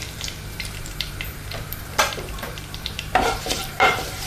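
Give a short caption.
Tadka sizzling in hot ghee in a non-stick kadhai, with curry leaves, bay leaves, seeds and asafoetida frying.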